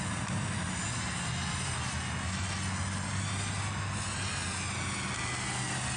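Walkera F210 racing quadcopter flying, its propellers whining with a pitch that rises and falls as the throttle changes. The whine fades in the middle and grows louder again near the end, over a steady low rumble.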